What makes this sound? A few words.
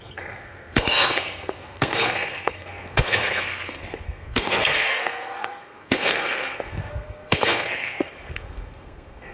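suppressed pistol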